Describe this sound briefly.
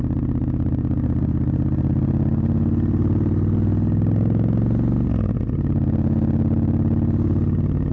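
Triumph Scrambler 1200 XC's parallel-twin engine running under way, heard raw from the rider's position.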